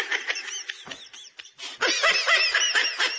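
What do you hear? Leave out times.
Parakeet imitating human laughter.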